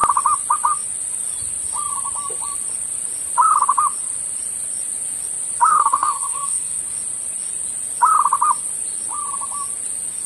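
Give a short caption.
Zebra dove (perkutut) cooing.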